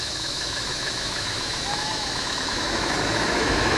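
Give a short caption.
Vehicle engines idling steadily, with a steady high-pitched tone over them.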